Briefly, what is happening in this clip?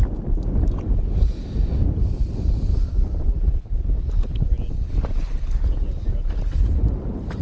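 Wind buffeting the microphone on an open fishing boat, a steady low rumble, with waves slapping at the hull and a few small knocks of handling.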